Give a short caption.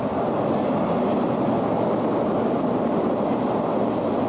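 A limited express train passing through the station without stopping, overtaking a stopped local train.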